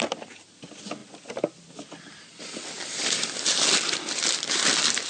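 A couple of sharp taps near the start, then thin nylon fabric of a stuff sack rustling and crinkling for about three seconds as it is picked up and handled.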